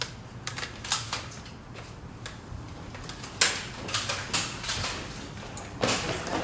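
Irregular sharp clicks and knocks, about a dozen, unevenly spaced, the loudest nearly three and a half seconds in, followed by a longer, noisier burst about five and a half seconds in.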